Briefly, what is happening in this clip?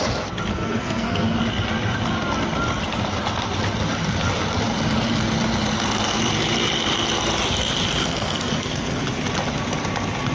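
Model electric train running on its track.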